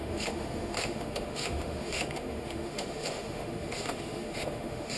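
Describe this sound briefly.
Hand tools working on a motorcycle.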